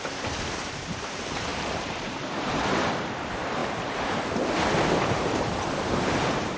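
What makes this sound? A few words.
water splashing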